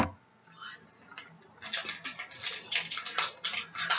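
A single short knock near the start, then a woman's soft whispering from about two seconds in.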